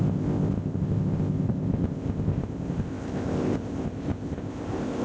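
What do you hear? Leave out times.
Heavy wind buffeting the microphone over the continuous rush of whitewater breaking along a tall sailing ship's hull as she runs before a strong breeze.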